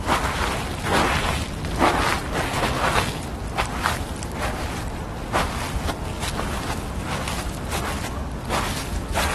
Sound effects > Human sounds and actions
Walking barefoot on thick artificial grass in a small suburban backyard. Some faint suburban ambience (birds etc) can be heard in the background.